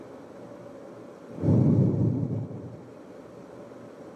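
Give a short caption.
Two muffled breaths into a handheld microphone held close to the mouth.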